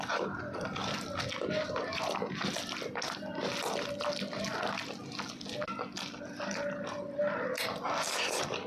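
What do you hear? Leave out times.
Close-miked chewing and biting of a person eating rice and fried food by hand, with many short crunches and mouth clicks throughout over a steady low hum.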